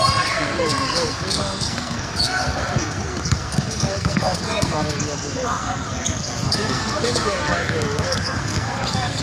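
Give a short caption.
Basketball game sounds on a hardwood court: a ball bouncing in scattered knocks amid a constant murmur of indistinct voices from players and spectators.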